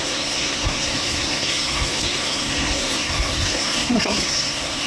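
Steady trickling hiss of a small stream, with a few faint clicks and a brief voice sound about four seconds in.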